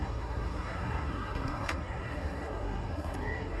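Steady low rumble of road traffic going by, with one short click about two seconds in.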